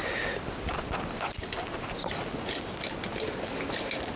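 Socket ratchet clicking as a bolt on a motorcycle engine is turned, with a few light metal knocks and clinks, then a run of quick ratchet clicks in the second half.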